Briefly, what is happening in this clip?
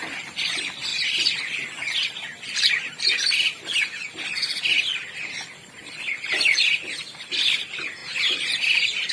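A large flock of mynas chattering and squawking, with many calls overlapping without a break.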